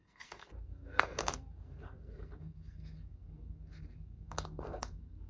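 Small laser-cut plywood model parts and a clear plastic window sheet being handled, giving a few light clicks and taps: a cluster about a second in and two more near the end. A steady low hum sits underneath from about half a second in.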